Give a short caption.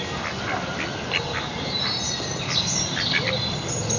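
Birds calling at a duck pond.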